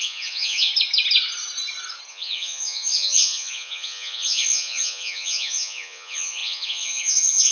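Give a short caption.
A dense chorus of small birds chirping and twittering together, many quick high calls overlapping.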